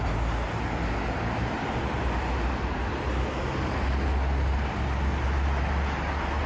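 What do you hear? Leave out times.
Road traffic on a wet street: a steady hiss of tyres.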